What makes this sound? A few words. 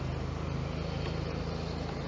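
car engine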